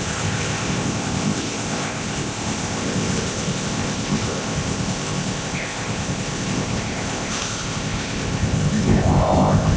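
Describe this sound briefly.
Steady hiss of water spraying in a car-wash bay.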